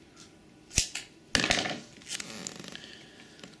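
Hands pressing a duct-tape strap down onto taped cardboard armour plates: a sharp tap about a second in, then a short crinkling burst and a few fainter rustles.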